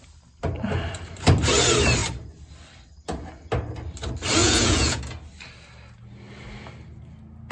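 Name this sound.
drill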